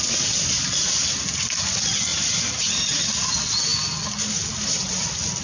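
Steady outdoor background of a low rumble and a high hiss, with a sharp click a little under one and a half seconds in and a brief thin high tone about three and a half seconds in.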